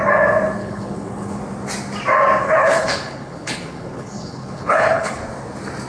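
A dog barking in short bunches: a couple of barks at the start, two more about two seconds in, and one more about four and a half seconds in.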